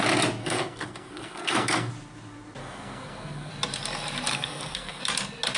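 VHS cassette pushed into a front-loading VCR, then the tape-loading mechanism working: a clatter of clicks, a motor whirring as the tape is drawn in and threaded, and more sharp clicks toward the end before the sound cuts off suddenly.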